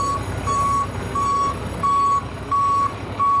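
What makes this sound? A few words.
backup alarm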